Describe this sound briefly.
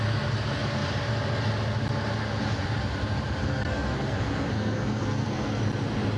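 Several Conrail diesel-electric freight locomotives running, a loud steady drone echoing from the tunnel as they come out at the head of a double-stack container train.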